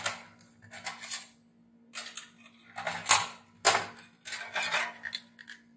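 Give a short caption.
Metal and plastic clattering and scraping in a run of short bursts as the heater's control circuit board on its metal bracket is unscrewed and lifted out of the sheet-metal base.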